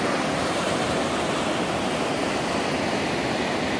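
Steady rushing and churning of river water pouring through the spillway gates of a dam and breaking into white-water rapids below.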